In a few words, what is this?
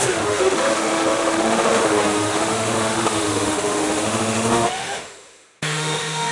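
power tool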